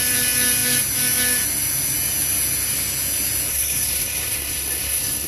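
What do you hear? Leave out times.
Dremel rotary tool with a tungsten carbide point running at high speed, engraving a design into a burnished metal band: a steady high whine whose tone shifts as the point cuts.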